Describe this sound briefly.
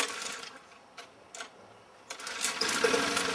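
Lawnmower starting up: a few sharp clicks.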